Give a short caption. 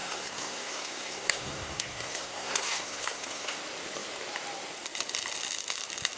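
Food sizzling as it fries in a pan.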